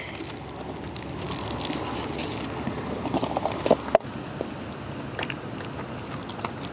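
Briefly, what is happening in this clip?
Steady rush of a small river, with scattered faint clicks and taps over it.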